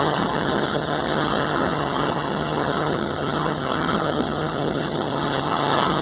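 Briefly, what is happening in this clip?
Steady engine noise during a Boeing 767-300F pushback, from the towbar tug and the aircraft, running unbroken with a faint steady whine above it.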